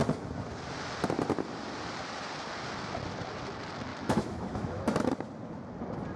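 Fireworks display: shell bursts going off as sharp bangs, one just after the start, a quick cluster of three or four about a second in, and more near four and five seconds in, over a continuous hissing crackle.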